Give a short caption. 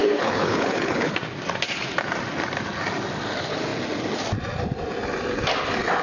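Skateboards rolling on concrete and asphalt, the wheels giving a steady rumble, with sharp clacks of tail pops and boards landing from flip tricks over a string of short clips.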